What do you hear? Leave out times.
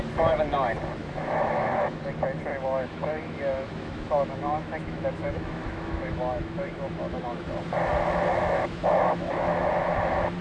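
Amateur FM satellite downlink (AO91) heard through a receiver's speaker: thin, band-limited voices of distant operators exchanging call signs and reports, too weak and distorted to follow. Several times the voices give way to patches of FM hiss, as signals fade or stations double up.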